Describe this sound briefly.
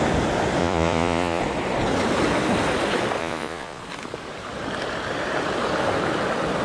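Surf breaking and washing up over a cobble beach, in two surges that swell and fall back.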